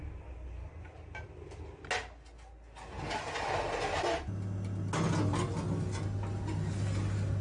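Utensils and a glass baking dish clattering on a kitchen counter, ending in one sharp loud clack about four seconds in. Then a steady low hum from the oven as the cake batter bakes.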